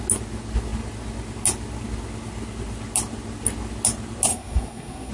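Computer mouse clicking: about six sharp, separate clicks, one near the start, one at under two seconds and four close together past the midpoint, over a faint steady hum.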